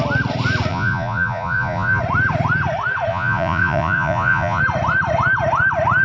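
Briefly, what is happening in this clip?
Police escort car siren on a fast yelp.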